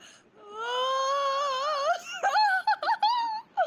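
A high-pitched voice singing a wordless, wavering tune: one long held note, then a run of short notes jumping up and down near the end.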